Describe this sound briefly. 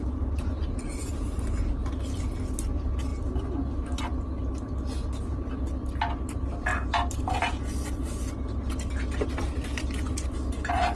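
Metal and wooden spoons scraping and clicking against a grill pan as fried rice is scooped up, in scattered sharp clicks, some in quick clusters, over a steady low hum.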